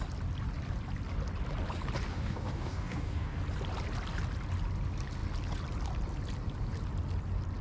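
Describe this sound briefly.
Small waves lapping and trickling against shore rocks, with many small splashes over a steady low rumble.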